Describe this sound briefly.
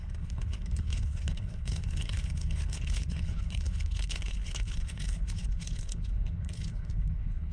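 Plastic wrap and a plastic bag crinkling as food is handled.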